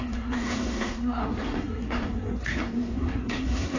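Close-miked chewing of saucy, spicy food: wet mouth smacks, squishes and clicks in quick succession, with a sharp clink about two and a half seconds in. A steady low hum runs underneath.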